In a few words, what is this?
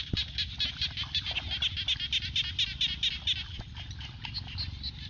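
animal chorus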